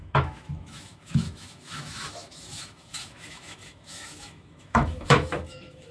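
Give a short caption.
A paintbrush scrubbing a wet liquid over the cast-metal end cover and stator housing of an old electric motor, bristles rubbing against metal in irregular strokes. Sharp knocks and clatters come in between as the metal parts are handled in a metal tray.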